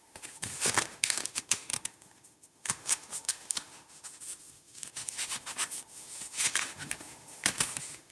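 Quick, irregular scratches and taps of a marker colouring on paper close to the microphone, pausing briefly around one and a half to two and a half seconds in.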